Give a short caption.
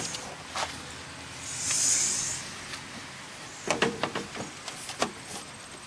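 Hard plastic headlamp housing of a GM minivan being pushed and worked into its mounting by hand.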